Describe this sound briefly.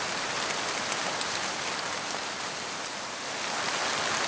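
Steady rain splashing onto a wet tiled porch floor, a dense, even hiss of drops.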